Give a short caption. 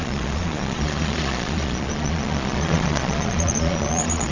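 Small boat's motor running with a steady low hum.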